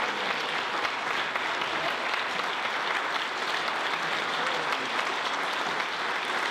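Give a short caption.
Audience applauding steadily, many hands clapping at once in a dense, unbroken wash.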